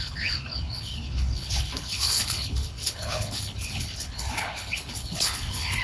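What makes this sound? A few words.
rooster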